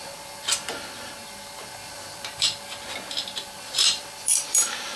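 Scattered metallic clinks and clicks of open-end wrenches working the lock nut and adjusting screw on the valve rocker of a Simson AWO 425 T engine, with two sharp clinks close together about four and a half seconds in.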